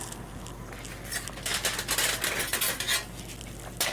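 Aluminium foil crinkling and crackling as it is peeled off a cast-iron skillet, busiest for about two seconds from a little after the first second.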